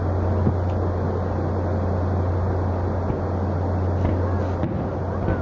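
Distant aerial fireworks bursting: a few scattered bangs and crackles over a steady low hum and rushing background noise.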